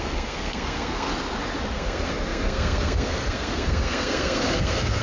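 Sea washing over a pebble and rock shore, with wind gusting on the microphone.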